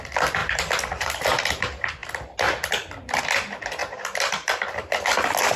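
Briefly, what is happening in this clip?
Plastic toy packaging crackling and clicking as the figure is worked free of its box: a rapid, irregular string of small clicks and rustles.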